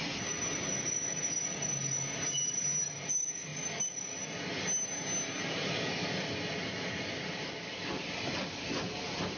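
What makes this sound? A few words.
steam locomotive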